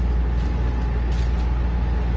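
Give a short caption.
Steady low hum of room background noise.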